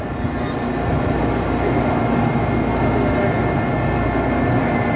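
Metal lathe running steadily while threading a pipe: an even mechanical hum with a few fixed tones.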